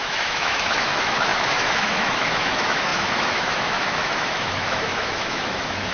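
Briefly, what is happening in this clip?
Audience applauding in a concert hall.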